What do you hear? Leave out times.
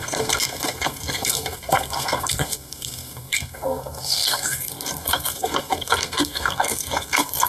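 Close-miked wet chewing and mouth smacking while eating seafood.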